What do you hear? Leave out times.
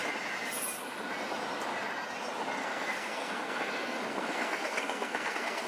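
A BNSF freight train's cars roll steadily past close by, their wheels clattering over the rail joints with a thin, high-pitched wheel squeal running through the noise.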